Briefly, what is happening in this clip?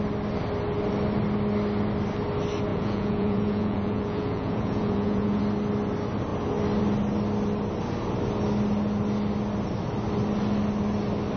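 Steady machinery and wind noise on an offshore drilling rig.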